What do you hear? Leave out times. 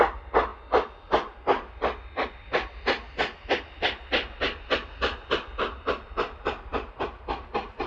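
Steam locomotive exhaust beats from a train getting under way.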